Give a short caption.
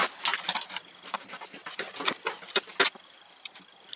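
Handling noises: a plastic-bodied Skil belt sander and hand tools being picked up, turned over and set down on a wooden workbench, giving scattered knocks, clicks and rattles.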